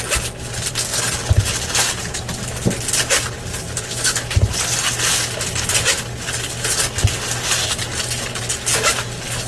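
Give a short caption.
Trading cards handled by hand: irregular soft clicks and taps as cards are flipped and set down on a stack, with rustling of opened foil pack wrappers, over a low steady hum.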